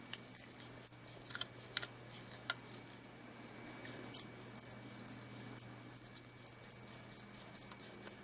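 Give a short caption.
A precision screwdriver driving tiny screws into the metal frame of a Canon PowerShot A4000 camera. A few short clicks and squeaks come early.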